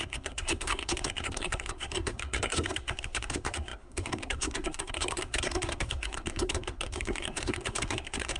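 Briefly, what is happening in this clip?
Fast, continuous typing on a Logitech G613 wireless mechanical keyboard with Romer-G switches: a dense stream of key clicks at about 86 words per minute, broken by a few brief pauses.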